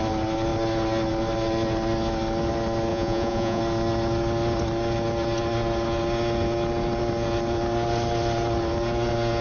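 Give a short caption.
Brushcutter engine driving a bicycle's rear tyre by friction, held at full throttle.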